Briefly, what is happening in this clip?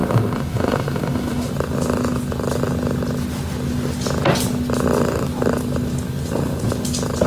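Domestic cat purring steadily, a low even rumble.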